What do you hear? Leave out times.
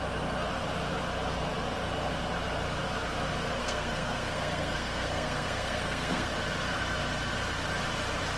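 Commercial gas wok burners running at full flame: a steady, loud rushing noise, with a few light clinks of a metal ladle against the wok.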